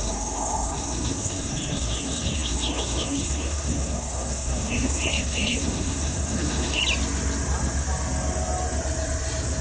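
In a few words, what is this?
diesel locomotive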